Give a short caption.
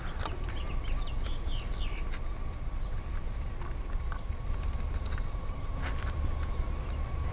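Outdoor garden ambience: a low rumble and a thin steady high tone.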